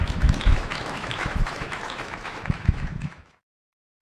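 Audience applauding, a dense patter of many hands clapping, which cuts off abruptly about three and a half seconds in.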